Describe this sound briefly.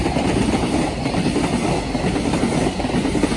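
Container freight train hauled by an EF210 electric locomotive passing close by, its wheels clattering rhythmically over rail joints and turnouts.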